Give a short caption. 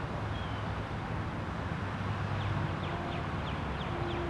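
Outdoor ambience: a steady low hum under even background noise.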